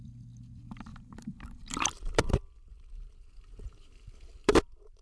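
Muffled underwater sound picked up through a waterproof camera case held in a pond: a steady low hum at first, then knocks, scrapes and watery squishing as the case is moved about, with loud bumps about two seconds in and again near the end.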